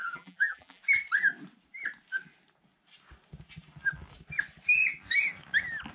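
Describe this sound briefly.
Husky puppy squeaking.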